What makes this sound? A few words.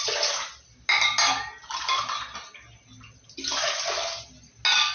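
pouring water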